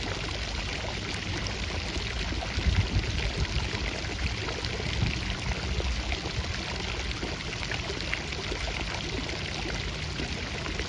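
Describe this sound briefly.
Steady rush of flowing, pouring water.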